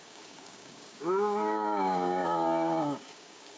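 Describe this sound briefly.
Striped hyena calling.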